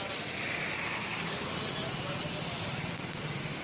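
Steady street traffic rumble with faint voices in the background, and two small clicks about three seconds in.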